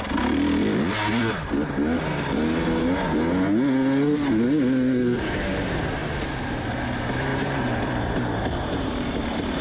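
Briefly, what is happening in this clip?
Dirt bike engine idling with repeated throttle blips, its revs rising and falling several times.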